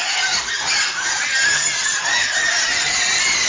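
A crowd of young piglets squealing without a break, many high-pitched squeals overlapping as they push and jostle over their starter feed.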